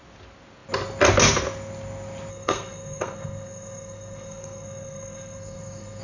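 Plastic lid of a thermal receipt printer snapped shut over the paper roll, a couple of loud clicks about half a second in, then a single sharp click about two and a half seconds in. A faint steady hum with a thin whine runs under the rest. The printer is switched off, so no printing is heard.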